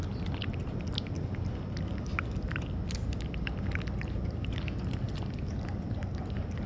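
Cat chewing food: a quick, irregular run of small clicks over a steady low background rumble.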